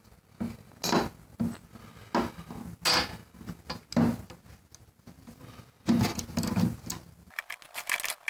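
Small hand ratchet clicking in short runs as a spark plug is backed out of a Honda snowblower engine, followed by rustling and light tapping as the plug is worked loose and pulled out by hand.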